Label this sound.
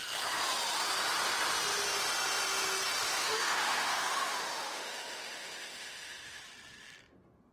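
electric drill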